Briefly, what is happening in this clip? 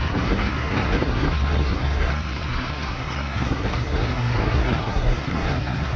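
Motorbike on the move: a steady low engine drone mixed with heavy wind rumble on the microphone.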